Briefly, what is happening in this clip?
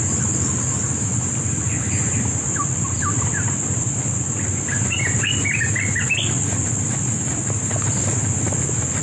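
A steady, faint, high-pitched insect chorus drones on.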